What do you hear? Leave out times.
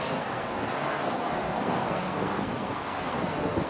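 Wind blowing over the camera microphone.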